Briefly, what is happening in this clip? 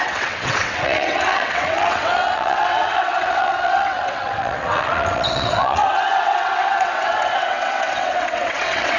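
A basketball dribbled and bouncing on a hardwood gym floor during live play, with many voices calling and shouting, echoing in a large sports hall.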